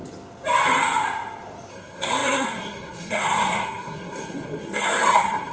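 Recorded animal calls played back through loudspeakers: four calls about a second and a half apart, each just under a second long.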